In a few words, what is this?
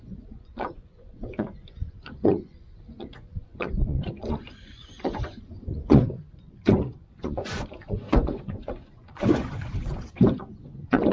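boat hull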